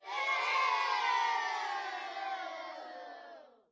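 A crowd cheering, many voices in one long shout that swells quickly and then fades away over about three and a half seconds, sinking slightly in pitch as it dies out.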